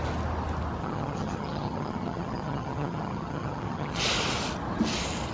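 Goat browsing in a thorny shrub: two short rustles of twigs a little past halfway, with a sharp click between them, over a steady low background rumble.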